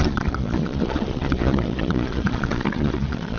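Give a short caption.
Mountain bike ridden fast down a rough dirt trail: wind buffeting the camera microphone over the tyres rolling on dirt and stones, with frequent rattles and knocks from the bike over bumps.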